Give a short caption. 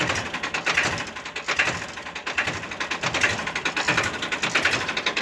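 Powertrac tractor's diesel engine idling just after starting.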